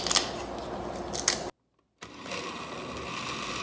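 Kitchen scissors snipping kale leaves, a few quick cuts in the first second and a half. After a brief dead gap, a steady faint noise.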